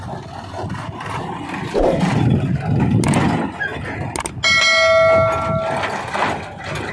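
A sharp knock about one and a half seconds in, then a loud bell-like metallic ring about four and a half seconds in that starts suddenly and fades over a second or so. Low machine noise from the tractor and backhoe loader runs underneath.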